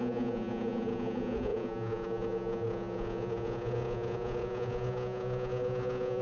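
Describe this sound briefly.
Kawasaki Z900RS inline-four engine through a Misty Kintaro short-pipe exhaust with an L silencer, heard while riding.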